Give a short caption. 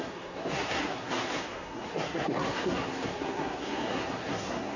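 Running noise of a New York City subway train heard from inside the moving car in a tunnel. The wheels clatter on the rails.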